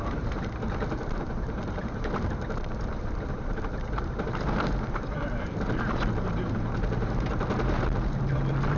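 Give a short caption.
A vehicle driving down a gravel road in first gear.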